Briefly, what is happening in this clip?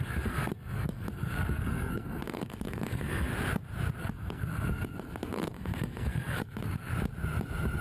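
Mascletà: strings of firecrackers going off in a dense, irregular barrage of sharp bangs, with a high whistling tone that comes and goes.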